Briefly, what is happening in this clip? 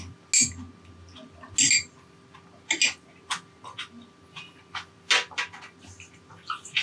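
Close-up eating sounds from a mukbang: irregular wet mouth clicks and smacks of chewing, a few of them sharper and louder, over a faint steady hum.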